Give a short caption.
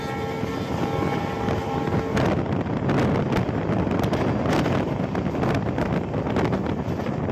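An Indian Railways express train running through a station at speed, heard from inside a coach: a steady rumble of wheels on the track with sharp clacks as the wheels cross rail joints and points.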